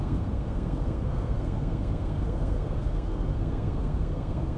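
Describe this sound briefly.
A car driving along a sealed highway: a steady low rumble of tyres and engine that runs evenly throughout.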